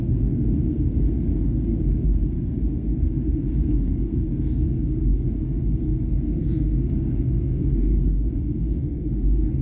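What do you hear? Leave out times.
Steady cabin rumble of a Boeing 737-800 in descent: engine noise and airflow heard inside the cabin from a window seat by the wing, with a few faint clicks now and then.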